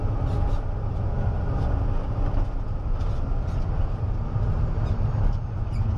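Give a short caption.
Peterbilt semi truck's diesel engine running steadily while driving, heard from inside the cab as a loud low drone. Frequent short clicks and rattles from the cab as it rides over a rough dirt road.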